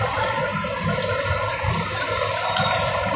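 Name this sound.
room tone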